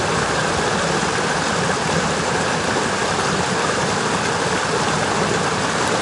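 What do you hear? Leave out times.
Forest brook rushing steadily, its water tumbling downhill in an even, unbroken noise.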